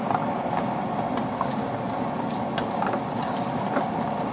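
Gravy for chilli-chicken lollipops cooking in a wok over a gas burner, nearly done: a steady burner roar with scattered light clicks.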